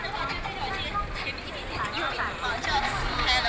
Fangbang Road, Shanghai - walking in the street
Line through a variety of shops, Traffic Sound, Walking inside the old neighborhoods, Binaural recording, Zoom H6+ Soundman OKM II